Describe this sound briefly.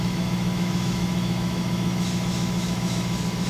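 Electric potter's wheel motor running with a steady low hum while a tall clay jar is thrown on it.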